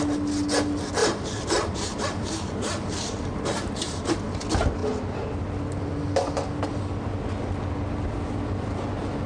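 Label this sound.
meat saw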